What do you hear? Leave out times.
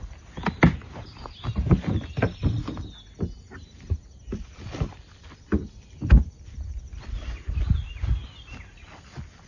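A hard plastic camp cooler being opened and shut, giving a few sharp knocks of its lid and latches.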